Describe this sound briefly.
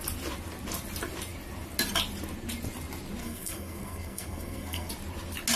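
People eating rice and pork curry by hand: soft chewing, with scattered sharp clinks of plates and a steel serving spoon.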